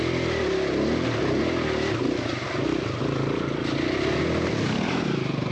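Kawasaki KLX140RF's single-cylinder four-stroke engine being ridden, its revs rising and falling with the throttle as the dirt bike works along a muddy trail.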